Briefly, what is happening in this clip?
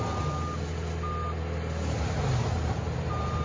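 Caterpillar compact track loader with a forestry mulcher, its diesel engine running steadily as it manoeuvres. Its reverse alarm beeps in about six short runs of repeated beeps whenever it backs up.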